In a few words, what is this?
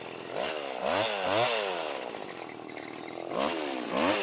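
palm cutter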